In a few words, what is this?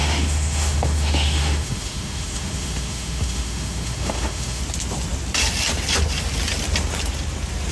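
charcoal fire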